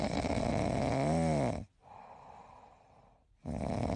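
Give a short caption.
A cat snoring in its sleep.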